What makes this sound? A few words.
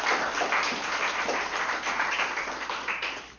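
audience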